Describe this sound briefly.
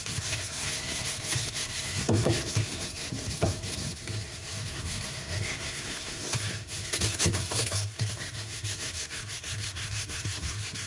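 A wadded ball of damp aluminium foil scrubbed back and forth over a stainless steel sink, a continuous scratchy rubbing, with a couple of sharp knocks against the sink. The foil works like a very fine sandpaper, scouring off limescale.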